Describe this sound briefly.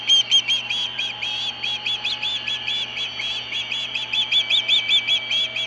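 Juvenile osprey calling.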